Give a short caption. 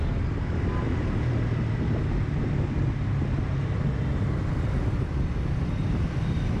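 Suzuki GSX-R150's single-cylinder engine running under way in motorbike traffic, under heavy low wind rumble on the microphone, with surrounding traffic noise and a few short high beeps now and then.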